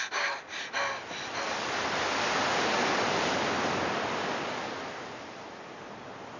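A few quick, rhythmic gasping breaths, then the rush of a sea wave that swells to a peak about two and a half seconds in and slowly washes away.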